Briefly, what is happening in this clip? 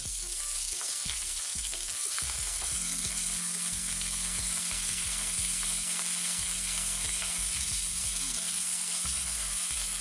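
Rui (rohu) fish head pieces sizzling as they fry in hot oil in a metal wok, with the metal spatula scraping and clicking against the pan as they are turned.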